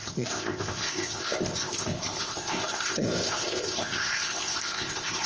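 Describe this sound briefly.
Water running and splashing as dirty canister-filter sponges are washed by hand.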